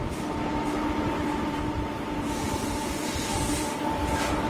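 Vintage passenger train rolling along the track, heard from an open carriage window: steady wheel-and-rail rumble with a steady tone running through it, and a couple of knocks from the track.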